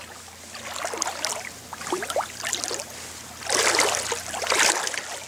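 Feet wading through ankle-deep water over a pebble bottom: small splashes and trickles, with louder sloshing from about three and a half seconds in.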